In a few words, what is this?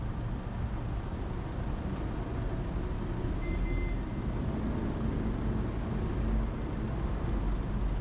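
road traffic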